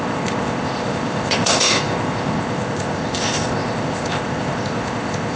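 Hand tools handling at a motorcycle engine: a sharp metallic clack about one and a half seconds in, a brief scrape a little later and a few faint clicks, over a steady low hum.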